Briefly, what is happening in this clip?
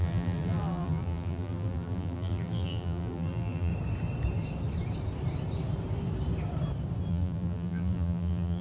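Outdoor ambience of a steady insect drone with short bird chirps repeating through it, over a low background hum.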